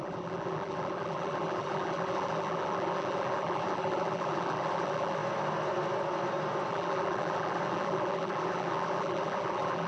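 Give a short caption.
Edgwick lathe running under power on a thread-cutting pass.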